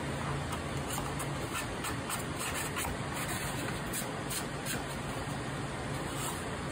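White card being folded and creased by hand: a run of short crinkles and rubs, the loudest about two and a half seconds in, over a faint steady hum.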